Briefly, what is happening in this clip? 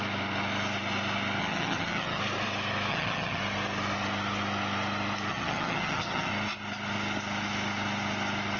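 Small lawnmower engine, running on ethanol, running steadily at speed under load.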